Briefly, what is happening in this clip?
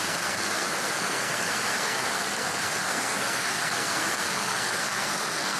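Steady hiss of rain falling on wet forest foliage and a muddy creek pool, with no distinct engine sound above it.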